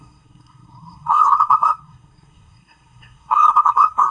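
Zebra dove (perkutut) cooing: two short phrases about two seconds apart, each a quick run of five or six clipped notes.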